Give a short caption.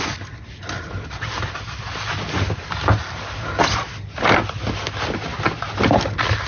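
Hands handling a bundle of cotton quilting fat quarters and plastic packaging: soft rustling of fabric with scattered sharp crinkles and taps.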